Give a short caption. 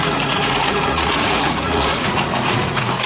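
Footsteps crunching on a gravel and tarmac path as several people walk.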